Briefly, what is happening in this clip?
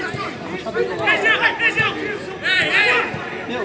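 Footballers shouting and calling to one another on the pitch.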